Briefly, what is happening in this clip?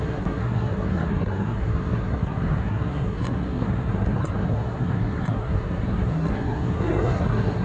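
Motorcycles idling in a tight pack stopped at a red light, with steady city traffic noise around them.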